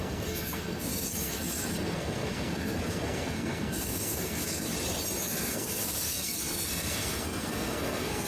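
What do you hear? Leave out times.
Tank cars of a unit tanker train rolling past: a steady, heavy rumble of steel wheels on rail.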